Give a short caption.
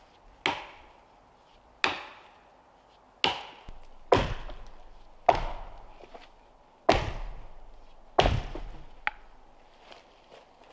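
An axe chopping into wood.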